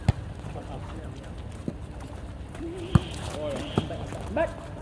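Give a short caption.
A volleyball being struck: about seven sharp slaps of hands on the ball spread across the rally.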